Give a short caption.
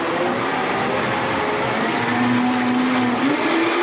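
Countertop blender running, puréeing a thick carrot soup mixture.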